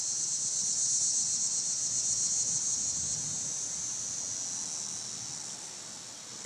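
Steady, high-pitched buzzing of an insect chorus, slowly growing fainter over the last couple of seconds.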